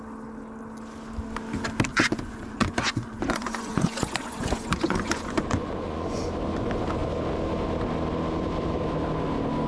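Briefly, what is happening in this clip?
A steady hum.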